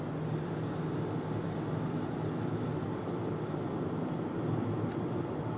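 Car driving at road speed, heard from inside the cabin: a steady low engine and road rumble with tyre noise.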